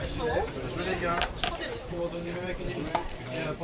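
Indistinct voices of several people talking at a distance, with a few sharp clicks scattered through, about one and a half seconds in and again near the end.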